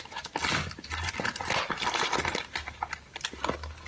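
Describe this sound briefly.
Packaging being handled and opened by hand.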